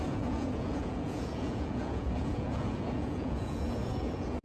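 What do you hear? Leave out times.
Trains rolling past on the tracks.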